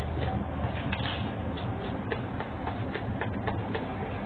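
Wire whisk mixing cake batter by hand in a plastic bowl: faint, irregular clicks and scrapes of the wires against the bowl.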